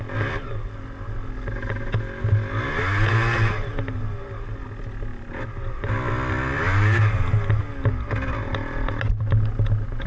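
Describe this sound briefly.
Yamaha DT175 two-stroke single-cylinder engine being ridden.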